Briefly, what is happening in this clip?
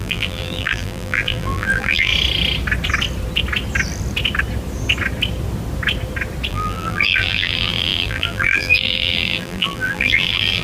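Red fox kit giving repeated high-pitched chirping calls.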